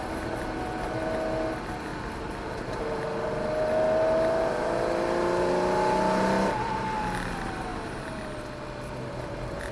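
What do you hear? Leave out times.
Porsche 914/6's air-cooled flat-six heard from inside the cabin, pulling hard up through the revs.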